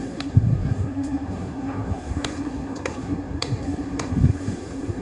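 A spoon clinking and scraping against a plate about six times while someone eats, with chewing and mouth sounds between the clinks, over a steady low hum.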